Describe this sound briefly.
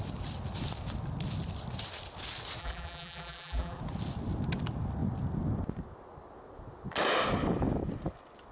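A Winchester SXP pump-action shotgun firing 36-gram number 4 cartridges in a rapid string.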